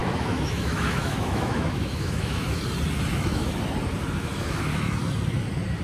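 Steady low rumble of busy city street traffic.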